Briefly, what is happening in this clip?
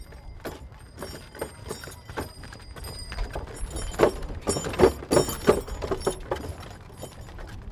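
Bullock cart with bells passing by: the bullock's hoofbeats and the cart's rattling knocks, with small bells jingling.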